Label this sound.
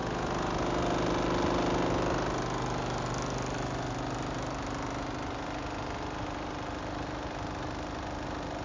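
truck engine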